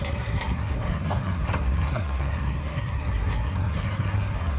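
Steady low hum with a few faint, short clicks scattered through it.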